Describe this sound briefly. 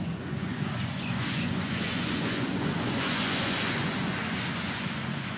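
Airbus A320neo jet engines roaring as the airliner touches down and rolls out on the runway.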